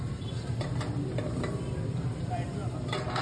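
Meat pieces sizzling on a flat steel griddle while a wide metal blade scrapes and turns them. There are sharp metal clicks and a louder scrape about three seconds in, over a steady low hum.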